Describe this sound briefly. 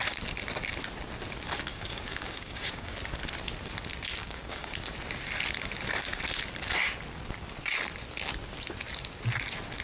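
Hook-and-loop (Velcro) straps being pulled apart and handled by hand: irregular scratchy rips and rustles.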